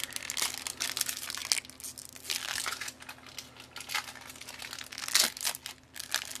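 Foil trading-card pack wrapper being torn open by hand and crinkled, in irregular crackly bursts.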